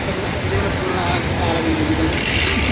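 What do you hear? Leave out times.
Outdoor city ambience.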